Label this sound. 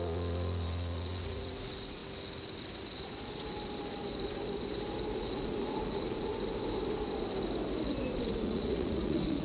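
cricket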